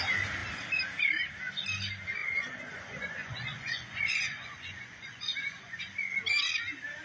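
A large flock of seabirds calling over the water: a dense chorus of short, harsh, overlapping calls, over a low rushing noise underneath.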